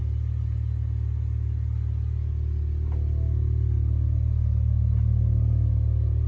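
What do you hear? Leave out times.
2008 BMW M6 convertible's V10 engine idling steadily while its power soft top is raised, with faint whirring and clicks from the top mechanism over the engine.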